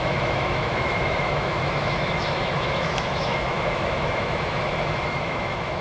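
Jet engines of a four-engine Boeing 707 tanker running during its landing rollout: a steady rumble with a high whine over it, slowly fading near the end.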